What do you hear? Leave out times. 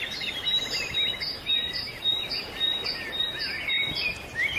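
Several songbirds chirping and singing, with repeated runs of quick, high, even notes and scattered short trills, over a faint steady wash of calm sea water.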